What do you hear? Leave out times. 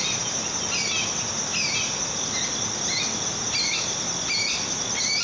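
Steady, high-pitched insect chorus.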